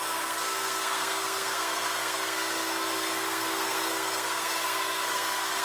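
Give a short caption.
Toolpost grinder running at speed inside the jaws of a spinning three-jaw lathe chuck, taking a very light grinding pass on the jaws, about a ten-thousandth of an inch, to true the chuck's runout. A steady mechanical run with a constant whine.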